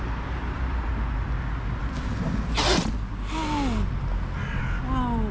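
Harsh animal calls: a short hissing burst about three seconds in, then several short calls that fall in pitch, some coming in quick pairs.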